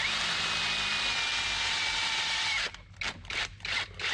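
Power drill with a step drill bit boring the hole for a bulkhead connector: about three seconds of steady drilling with a faint whine, then a run of about six short trigger bursts.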